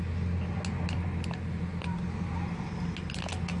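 Car engine idling steadily, a low even hum heard from inside the cabin, with a few faint clicks scattered through it.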